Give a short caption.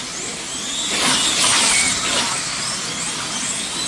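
Electric slot cars racing around a large banked slot car track: a high-pitched whine from their motors.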